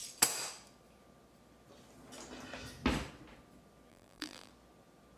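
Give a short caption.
Plastic shaker bottle and straw handled.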